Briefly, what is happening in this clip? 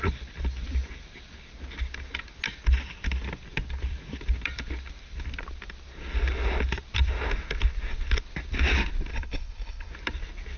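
Handling noise from a GoPro action camera being carried in the hand: rubbing and rustling on the housing with irregular low bumps and sharp clicks.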